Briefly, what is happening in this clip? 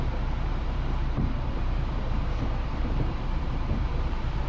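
Volkswagen Gol Trend's engine idling, a steady low rumble heard inside the cabin, with a few light clicks from the gear lever and interior being handled.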